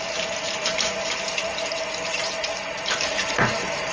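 Water running into a stainless steel sink, a steady splashing hiss, with one louder drip near the end.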